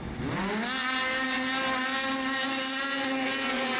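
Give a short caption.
Several two-stroke snowmobiles racing at full throttle, their engines holding a steady high pitch.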